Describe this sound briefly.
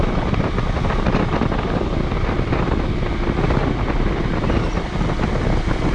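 Heavy wind buffeting on the microphone of a moving motorcycle, with the Honda CD125 twin's parallel-twin engine running underneath.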